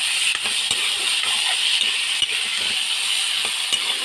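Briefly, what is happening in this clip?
Onion, bay leaf and elephant apple pieces sizzling in hot oil in a wok, with a metal ladle clicking and scraping as they are stirred.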